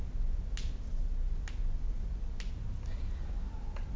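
Three finger snaps, evenly spaced a little under a second apart, over a steady low hum.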